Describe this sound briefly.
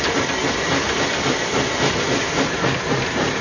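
Steam locomotive running along the line, heard from its footplate: a steady, regular pulsing of the engine working, with wheels clattering on the rails.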